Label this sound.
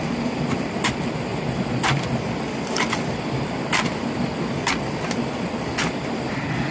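knocking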